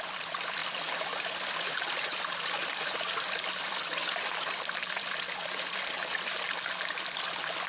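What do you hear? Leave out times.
Steady running water, a trickling stream, continuous and unchanging throughout.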